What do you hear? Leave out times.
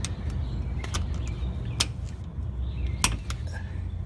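Scattered sharp metal clicks and clinks of a ratcheting wrench working an axle-to-differential flange bolt, over a steady low hum.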